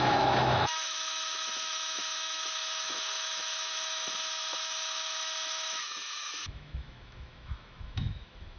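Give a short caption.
Vertical milling machine's end mill cutting steel: a steady harsh cutting noise over the spindle motor's hum, shifting in tone a couple of times.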